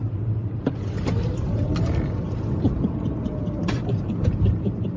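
Car cabin noise while driving: a steady low hum and rumble from the engine and road, with a few faint clicks.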